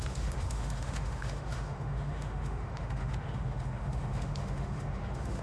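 Shallow creek water trickling and splashing over rocks, with many small splashes and drips over a steady low rumble.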